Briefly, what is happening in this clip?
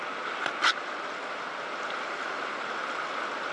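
Kayak paddling on a river: a steady hiss of water and moving air.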